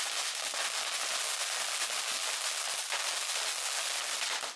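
Ground fountain firework spraying a tall column of sparks: a loud, steady hiss with a few crackles, cutting off suddenly shortly before the end.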